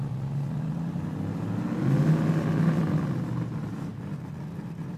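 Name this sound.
race car engine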